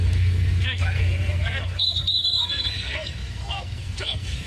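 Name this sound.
whistle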